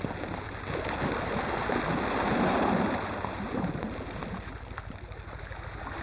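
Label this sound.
water lapping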